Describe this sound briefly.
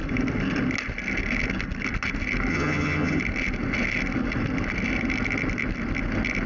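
Electric scooter riding along an asphalt street: a steady low rumble of the wheels on the road, with a motor hum that drifts up and down in pitch and frequent small knocks and rattles over bumps.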